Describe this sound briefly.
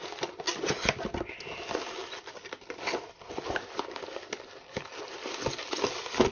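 Rummaging through an opened cardboard shipping box: crinkling and rustling of packing material and a plastic mailer, with light knocks and clicks of cardboard.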